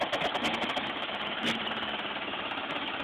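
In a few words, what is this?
motorcycle engine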